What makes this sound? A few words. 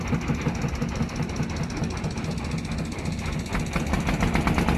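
boat engine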